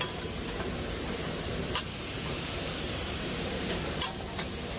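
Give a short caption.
Smashed beef patties sizzling on a steel flat-top griddle, a steady hiss, with occasional sharp clicks of metal tools on the plate.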